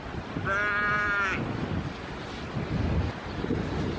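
A sheep bleats once, a steady call lasting about a second, over low wind rumble on the microphone.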